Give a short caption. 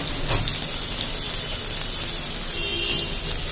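Sliced onions frying in hot oil in an aluminium pot, a steady sizzle.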